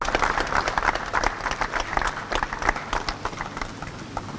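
A small group of people applauding, the claps thinning out near the end.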